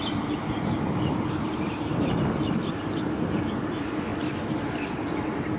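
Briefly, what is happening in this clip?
Steady low mechanical drone with a held hum, with small birds chirping in short repeated calls over it.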